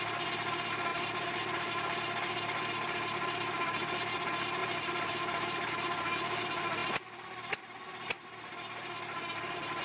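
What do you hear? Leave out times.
1.5 hp Sattley hit-and-miss engine being turned over by a V-belt from a tractor: a steady, whining mechanical drone of belt, pulleys and engines.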